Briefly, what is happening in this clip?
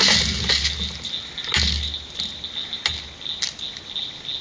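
A hanging tube bird feeder is knocked down by a raccoon.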